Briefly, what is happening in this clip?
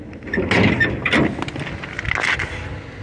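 The door of a rusted 1974 Oldsmobile Cutlass S being unlatched by its outside handle and pulled open: a string of clunks and rattles.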